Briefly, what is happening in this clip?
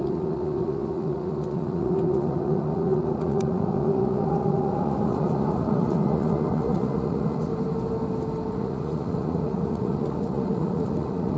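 Jet engines of an Airbus A321 (CFM56) heard from inside the cabin, running with a steady hum and a constant rush of air.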